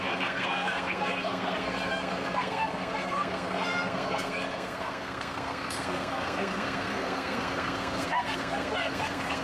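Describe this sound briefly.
A vehicle engine idling with a steady low hum, under many people talking at once.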